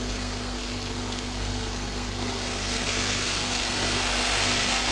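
Soft steady hiss as semolina is poured in a thin stream into a pot of milk and water at the boil, growing a little louder about three seconds in.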